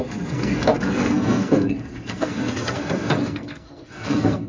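Scraping and knocking of a metal concrete-formwork panel as it is lifted and carried away, with a few sharp knocks among the rubbing.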